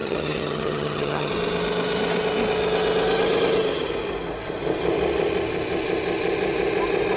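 Scale RC MAN KAT1 6x6 trial truck running steadily as it crawls over stone blocks, with a short dip in its sound about halfway through.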